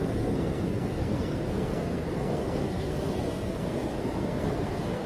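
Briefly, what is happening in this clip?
Sea surf washing in on a rocky shore in slow swells, with wind buffeting the microphone.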